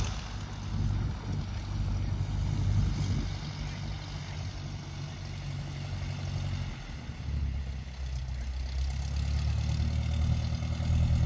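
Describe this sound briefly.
Cessna 177RG Cardinal's four-cylinder engine and propeller running during its takeoff.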